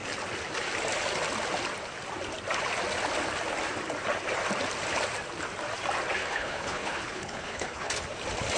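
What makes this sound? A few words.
water lapping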